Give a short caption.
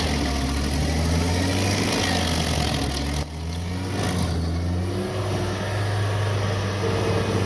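Vermeer stump grinder's engine running under load as its cutter wheel grinds into a tree stump. The engine note repeatedly sags and recovers as the cutter bites into the wood.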